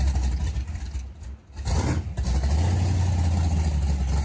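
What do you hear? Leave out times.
Monster truck engine running and revving up and down as the truck is driven slowly, with a few brief dips in the sound.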